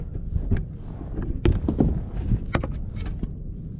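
Water slapping against a Hobie kayak's plastic hull on open-ocean chop, with a low wind rumble on the microphone and a few sharp knocks.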